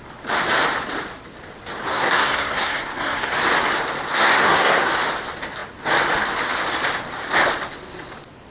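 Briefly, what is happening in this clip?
Plastic film wrapping of a rolled memory foam mattress crinkling and rustling as it is pulled off, in several long bursts with short pauses between.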